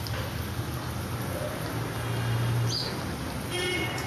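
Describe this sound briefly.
Besan-battered potato slices deep-frying in hot oil: a steady sizzle with scattered small pops and crackles.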